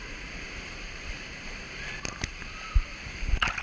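Water rushing steadily as a rider slides down an enclosed water slide. In the last two seconds come several sharp knocks and splashes, the loudest just before the end.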